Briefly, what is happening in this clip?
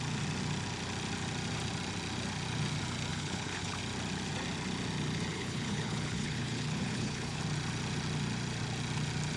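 Boat motor running steadily with an even low hum, while the boat moves across the lake.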